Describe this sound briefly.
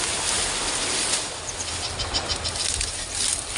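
Grass and thin bamboo sticks rustling as they are handled and pushed through the vegetation.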